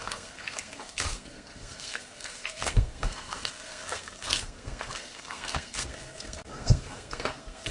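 Hand kneading soft, sticky yeast dough in a stainless steel bowl: faint, irregular squishing and tearing of the dough, with a few sharp soft knocks against the bowl.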